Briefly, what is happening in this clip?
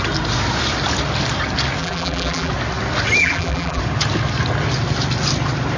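Steady low hum of a boat motor running, with the wet rustle and small clicks of a mesh net being pressed and handled and a little water trickling.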